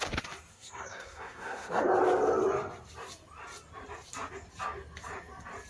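A dog makes a rough vocal sound lasting about a second, about one and a half seconds in, with fainter dog sounds around it.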